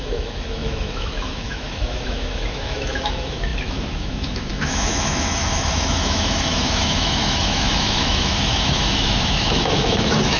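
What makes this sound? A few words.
running water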